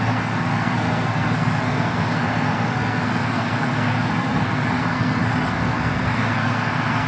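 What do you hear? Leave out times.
Hitachi EX220 excavator's diesel engine running steadily.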